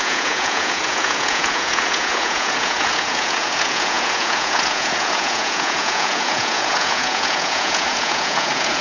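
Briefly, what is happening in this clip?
Steady rush of falling water from a man-made waterfall: an even, unbroken hiss.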